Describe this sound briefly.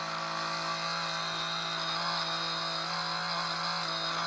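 Kubota tractor's diesel engine running steadily at working speed while its backhoe digs.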